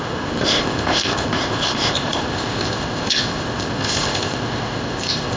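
Chopsticks clicking faintly against a frying pan as noodles are picked up, with one sharper click about three seconds in.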